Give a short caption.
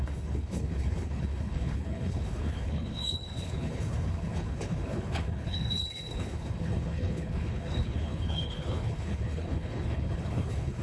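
Freight train's covered hopper cars rolling past close by: a steady rumble of steel wheels on the rails, with short high-pitched wheel squeals about half a dozen times.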